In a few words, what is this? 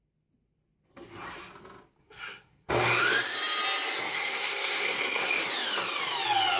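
miter saw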